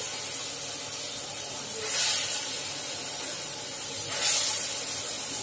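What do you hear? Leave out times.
Hot oil sizzling steadily as spoonfuls of dahi vada batter are dropped in to fry.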